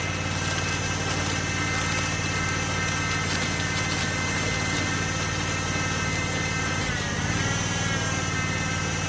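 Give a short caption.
Small gas engine of a tracked power concrete buggy running steadily while the buggy tips concrete out of its tub. The engine's pitch wavers a few times.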